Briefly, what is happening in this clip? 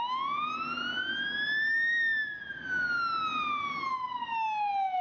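Fire engine siren on a slow wail.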